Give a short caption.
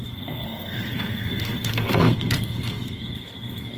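Crickets trill steadily in the background.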